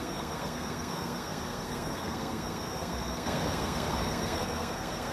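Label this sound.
crickets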